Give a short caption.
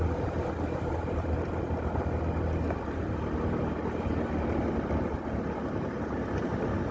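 Steady riding noise heard from on board a moving motorcycle: its engine running with wind and road noise, among other traffic on the road.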